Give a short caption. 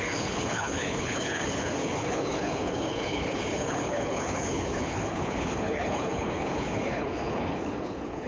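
Subway train running between stations, heard from inside the car.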